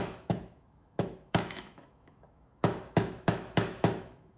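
Hammer tapping on the fuel pump retaining ring of a Honda Foreman 520 ATV's fuel tank, knocking it around counterclockwise to loosen it. About nine sharp metallic strikes come in two quick groups, each with a short ring.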